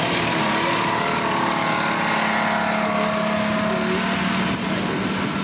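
M10 Achilles tank destroyer on the move: its engine running steadily under load together with the noise of its tracks on dirt.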